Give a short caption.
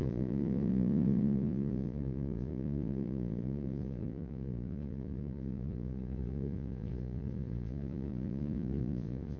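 Engine and road noise of a moving vehicle, heard from inside: a steady low drone whose engine note rises and falls a little as it drives.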